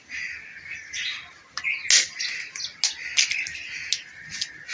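An egg being cracked open over a glass bowl: one sharp crack about two seconds in, then several lighter clicks of shell and glass. Birds chirp in the background throughout.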